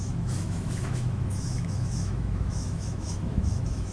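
Marker pen writing on a white board: short scratchy strokes in quick bursts as letters are formed, over a steady low hum.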